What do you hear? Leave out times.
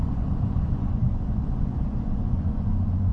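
Road vehicle driving, heard from inside: steady engine hum and low road rumble, with a few brief knocks and rattles.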